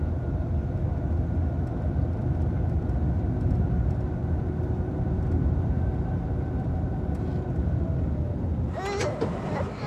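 Steady car engine and road noise heard from inside the cabin of a moving car. Near the end a child's crying comes in.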